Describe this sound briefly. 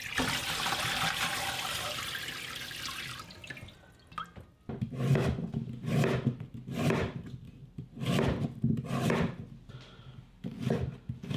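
Tap water pouring into a stainless steel pot while skate pieces are rubbed clean under it by hand.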